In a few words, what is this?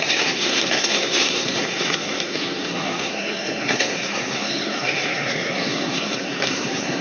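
ambient noise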